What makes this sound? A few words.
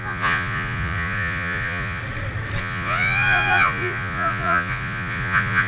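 splash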